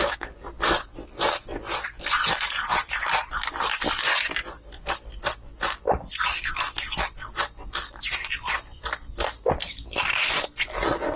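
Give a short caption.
Hard frozen ice being bitten and chewed from a bar on a stick, close to clip-on microphones. There is a steady, irregular run of sharp crunches and crackles, with heavier clusters of bites now and then.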